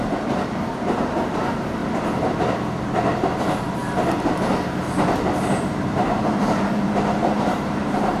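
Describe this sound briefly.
Passenger train running, with steady rail and running noise.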